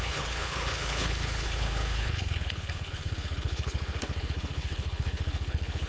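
Motor scooter engine running as it rolls to a stop, then idling with a rapid, even putter from about two seconds in. The engine cuts off shortly before the end.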